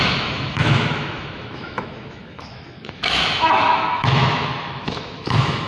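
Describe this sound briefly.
A basketball bouncing off the court floor and thudding as it is dribbled and shot, a series of irregular thuds, each trailing a long echo under the court's roof.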